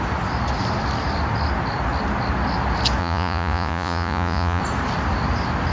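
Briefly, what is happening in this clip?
Outdoor ambience with an insect chirping in a steady, pulsing high-pitched trill over a low background rumble, with a few faint clicks.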